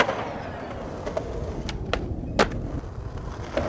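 Skateboard wheels rolling on pavement, with a handful of sharp clacks from the board striking the ground or an obstacle. The loudest clack comes about two and a half seconds in.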